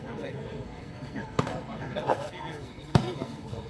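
A volleyball struck by players' hands three times: sharp slaps about a second and a half apart and then under a second apart, the second one the loudest, over faint chatter.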